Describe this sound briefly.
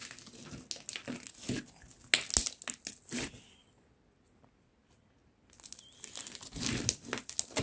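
Bubbly slime squeezed in the hands, its trapped air bubbles popping and crackling in quick clusters.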